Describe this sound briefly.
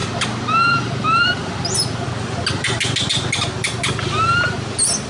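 Animal calls.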